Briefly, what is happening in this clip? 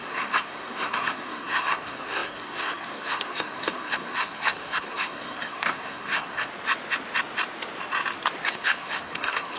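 A knife blade shaving thin curls down a wooden stick to make a feather stick for fire-lighting.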